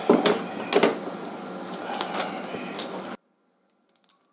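Sharp metallic clicks and knocks as a steel rod is worked through a welded steel bending block in a vise, wrapping coated fencing wire into a clip, over steady background noise. The sound cuts off abruptly about three seconds in, leaving only a few faint clicks.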